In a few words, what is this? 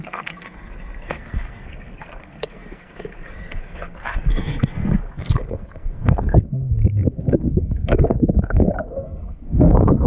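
water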